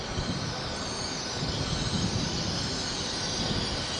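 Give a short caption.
Great Western Railway Hitachi Intercity Express Train running slowly into a station platform: a low rumble of wheels on track.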